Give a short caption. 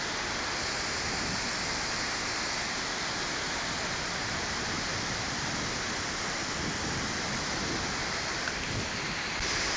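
Loud, steady roar of the Devil's Throat cascade at Iguaçu Falls, a huge mass of water plunging into its gorge, with deeper rumbling swells a few times.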